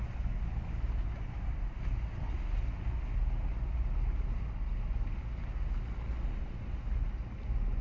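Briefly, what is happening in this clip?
Wind buffeting the microphone with a steady low rumble, over choppy harbour water washing against concrete breakwater blocks.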